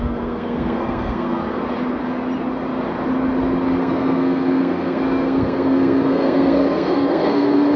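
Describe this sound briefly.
Twin-engine jet airliner's engines running loud and steady.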